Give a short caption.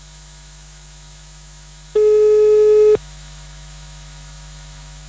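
Telephone ringback tone.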